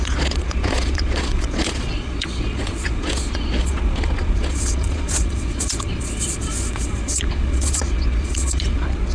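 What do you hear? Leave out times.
Chewing and mouth clicks held right against the inline microphone of wired earbuds, coming as irregular crunches and sharp crackles over a steady low hum.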